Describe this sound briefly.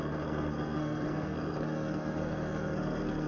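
Motorcycle engine running steadily while riding, with a continuous hum of engine and road noise.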